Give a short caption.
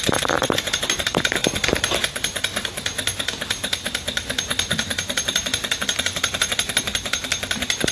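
Small twin-cylinder Stirling engine on a model tank running, a fast, even mechanical ticking from its crank and linkages.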